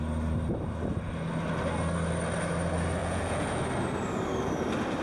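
An engine running with a steady low drone under a wash of outdoor noise.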